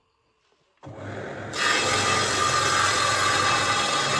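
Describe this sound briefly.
A few light knocks of wood being handled.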